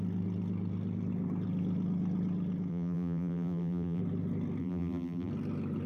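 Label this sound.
boat engine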